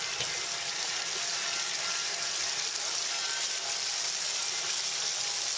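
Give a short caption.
Fountain water falling steadily from a raised bowl and basin rim into its pool, a continuous splashing rush.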